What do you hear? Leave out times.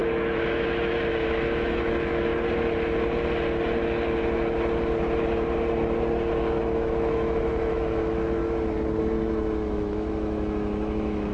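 Motorboat engine running in a steady drone that holds one pitch.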